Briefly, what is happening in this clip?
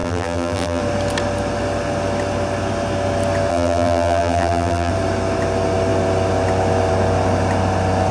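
Steady low mechanical hum, like a motor or machine running, with slowly drifting higher tones above it and a gradual rise in loudness.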